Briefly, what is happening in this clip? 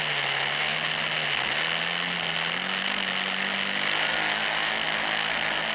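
Kawasaki Brute Force 650 ATV's V-twin engine running under the rider, its pitch repeatedly dropping as the throttle is eased and climbing again as it is opened through the track's jumps and turns.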